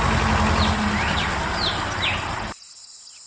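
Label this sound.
bird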